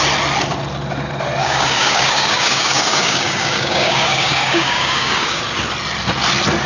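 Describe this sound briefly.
Radio-controlled off-road buggies, an Ofna LX1 and a Durango DNX408E, racing on a dirt track.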